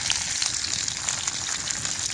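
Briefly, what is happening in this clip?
Burgers and onions frying in oil in an open hinged grill pan over a wood fire: a steady sizzle with a fine crackle.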